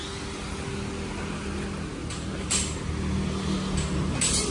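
A steady, low engine or motor hum runs throughout, with a few sharp clicks or knocks about halfway through and near the end.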